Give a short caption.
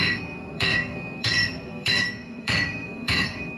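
A steady low rush from the forge running.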